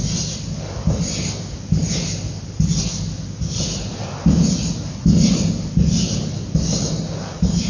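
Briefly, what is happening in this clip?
Marker pen drawing on a whiteboard.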